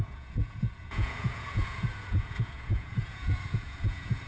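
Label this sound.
soundtrack beat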